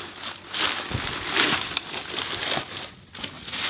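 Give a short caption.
Cardboard parcel handled and opened by hand: scattered knocks and rustles.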